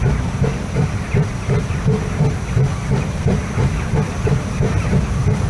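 Narrow-gauge steam locomotive working up the line, its exhaust beating in a steady rhythm of about three chuffs a second over a hiss of steam.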